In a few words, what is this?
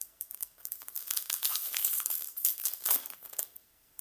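booster pack wrapper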